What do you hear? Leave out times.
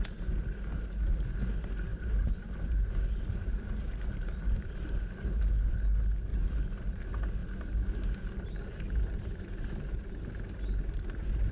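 Mountain bike rolling along a dirt singletrack: wind rumbles steadily on the microphone over the rattle of the tyres and bike, with a few sharp clicks scattered through.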